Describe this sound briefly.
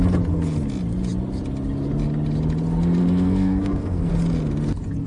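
Tata Indigo sedan's engine running as the car drives, its pitch rising and falling several times with the changing speed.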